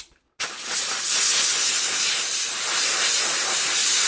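Air blow gun on a compressor's hose blasting compressed air: a loud, steady hiss that starts about half a second in, just after a sharp click.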